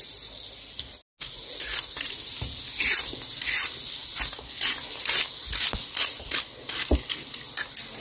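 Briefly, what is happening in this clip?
Knife cutting and stripping the skin off cassava roots.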